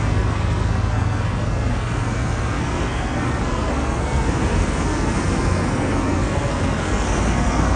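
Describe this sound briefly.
Motorway traffic: a continuous rush of tyres and engines from cars and trucks passing at speed.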